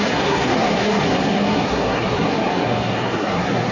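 Large farm tractors driving slowly past at close range: their diesel engines run with a steady low note over dense, even road and engine noise.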